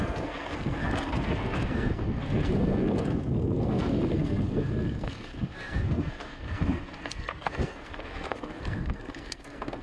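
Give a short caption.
Specialized Rockhopper 29er mountain bike ridden fast over a dirt trail: tyre noise and wind on the microphone, with frequent knocks and rattles of the bike over bumps.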